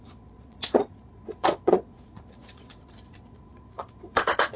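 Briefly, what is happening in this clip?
Irregular metal knocks and clinks as electric motor parts (steel housing, rotor and end bell) are handled and struck apart.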